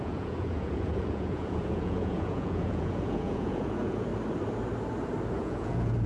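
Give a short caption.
Passenger boat under way: its engine drones under a steady rush of wind and water.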